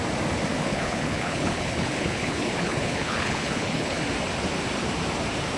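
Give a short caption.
Water of a shallow rocky mountain stream running over stones and small cascades, a steady even noise.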